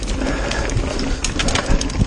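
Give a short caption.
Niner RIP 9 full-suspension mountain bike rolling fast over a dirt singletrack, its frame and parts rattling with frequent irregular clicks and knocks over a steady low rumble.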